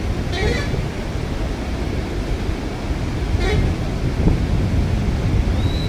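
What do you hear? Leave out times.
Muddy floodwater rushing steadily over a submerged river crossing.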